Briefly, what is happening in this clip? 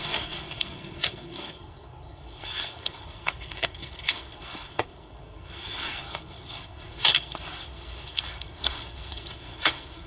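Wooden baton knocking on the spine of a bushcraft knife, driving the blade down through a small stick on a wooden stump to split kindling. A few single sharp knocks.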